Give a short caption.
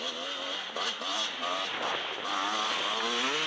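2009 Husqvarna WR300 two-stroke enduro motorcycle engine under way, revving up and falling back again and again through gear changes on a dirt trail.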